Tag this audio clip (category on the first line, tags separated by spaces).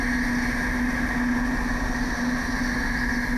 Soundscapes > Nature
Dendrophone raspberry-pi artistic-intervention data-to-sound soundscape phenological-recording natural-soundscape alice-holt-forest weather-data modified-soundscape sound-installation nature field-recording